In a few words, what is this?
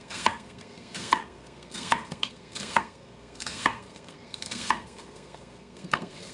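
knife chopping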